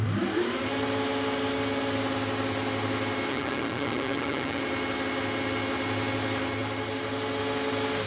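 A 1972 Weiler Matador SV metal lathe is switched on with a click, its whine rising quickly as the chuck spins up to 2400 rpm. It then runs steadily with a low hum and several steady tones, and near the end it is shut off and winds down.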